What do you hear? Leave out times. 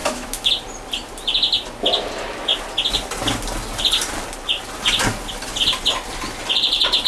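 Small birds at a wooden feeder tray: pecking taps, rustles and wing flutters.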